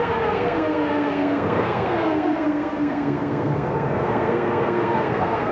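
Race cars passing at speed, the engine note dropping sharply in pitch as each goes by, about three passes.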